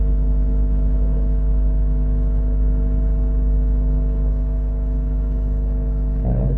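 Steady electrical mains hum in the recording chain, with two brief faint murmurs, one about half a second in and one near the end.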